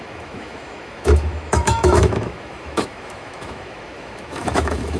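Knocks and clinks of camp cooking gear being handled, a short cluster of them about a second in with one ringing briefly, then a single click and some softer clatter and rustling near the end.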